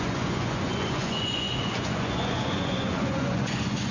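Steady loud rumble of street traffic with a low engine hum, and a few brief high tones over it.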